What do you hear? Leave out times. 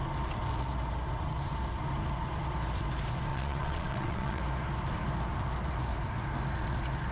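Steady wind rush over an action camera's microphone mixed with tyre and road noise from a road racing bicycle at speed.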